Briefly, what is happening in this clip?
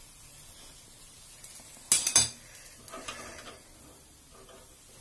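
Metal skewer clinking against a ceramic plate as seekh kababs are slid off it onto the plate.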